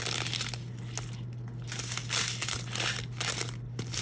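Small clear plastic bags of square diamond-painting drills being handled, crinkling in irregular bursts with little clicks as the drills shift inside.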